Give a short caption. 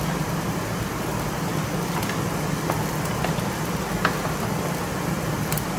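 Meat sizzling and crackling on a tabletop grill, with scattered small pops over a steady low hum.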